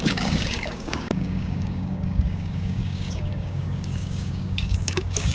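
A steady low hum runs throughout, with scattered clicks and rustles of handling. Near the end a cast rattle trap lure splashes into the water.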